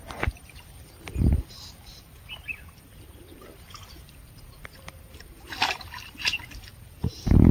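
Water sloshing and small splashes around a person wading in weedy shallows while fishing, with one splash about a second in and louder sloshing near the end. Faint bird chirps.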